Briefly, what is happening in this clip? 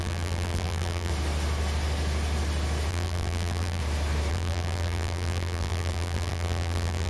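Large sawmill band saw running steadily while its blade cuts through a slab of gayam wood. The sound is loud and constant, with a deep hum underneath.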